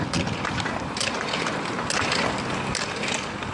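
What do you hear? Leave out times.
Roller skis rolling over asphalt as a skier skates with poles, a steady rolling hiss broken by irregular sharp clicks of pole tips and skis striking the pavement.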